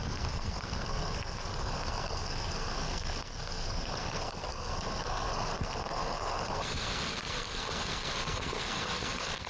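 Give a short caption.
Heavy rain mixed with hail falling steadily, a dense hiss and patter on the ground.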